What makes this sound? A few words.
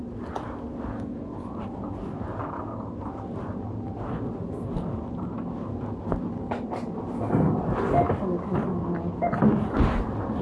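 rustling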